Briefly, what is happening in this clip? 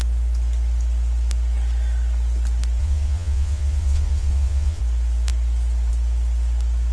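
A loud, steady low hum runs under faint scattered clicks and rustles of deco mesh and clothespins being handled.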